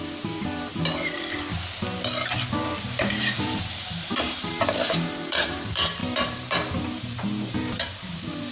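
A metal spatula stirring and scraping shrimp, peas, corn and carrot around a sizzling stainless steel pan, with several sharp clanks of the spatula against the pan in the second half.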